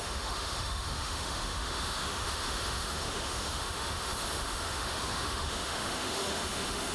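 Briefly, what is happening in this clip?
Steady engine noise on an airfield apron, a continuous drone with a strong deep rumble.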